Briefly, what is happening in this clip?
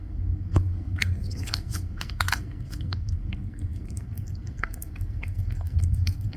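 A tuxedo cat chewing treats.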